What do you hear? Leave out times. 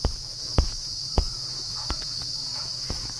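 A steady high-pitched background chirring.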